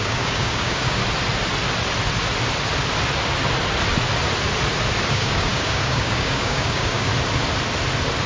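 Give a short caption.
Waterfall rushing steadily, an even noise of falling water with no breaks.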